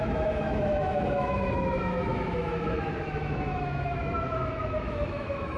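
Seoul Subway Line 4 electric train's traction motors giving a whine of several tones that glides steadily down in pitch as the train slows, over the rumble of the wheels on the rails. The whine fades a little toward the end.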